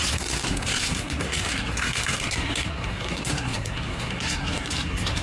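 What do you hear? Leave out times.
Trading cards and clear plastic card holders being handled.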